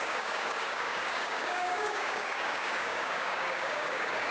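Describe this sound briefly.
Audience applauding steadily, with a few voices heard faintly under the clapping.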